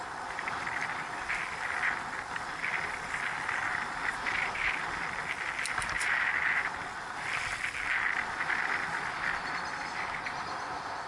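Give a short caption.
Wind rushing over an action camera's microphone, mixed with bicycle tyre and road noise.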